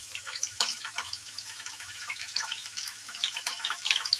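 Green chilli pieces frying in hot oil with mustard and cumin seeds, the tempering for a curry: a quick, irregular crackle of small pops and spatters.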